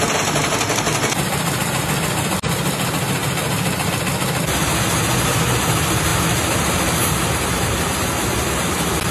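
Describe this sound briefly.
Wire nail-making machines running, a loud, steady mechanical din with a low hum under it.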